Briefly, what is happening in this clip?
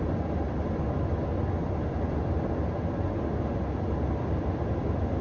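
Steady, unchanging roar of airflow and engines heard from inside a KC-135 Stratotanker in flight during aerial refueling, heaviest in the low rumble.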